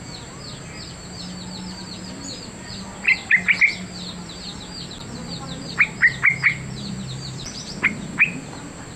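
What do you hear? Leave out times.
Young yellow-vented bulbul calling in bursts of rapid, chattering notes.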